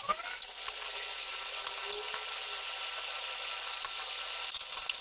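Soldering iron on the joints between the quad's motor wires and the ESC pads, with short bursts of sizzling from the melting solder and flux: one just at the start and a cluster near the end. A faint steady hiss lies under them.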